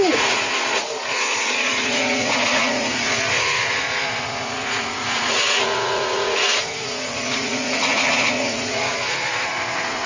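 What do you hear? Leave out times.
Corded electric hair clippers running with a steady buzz while cutting hair. Sharp clicks and knocks are scattered through it.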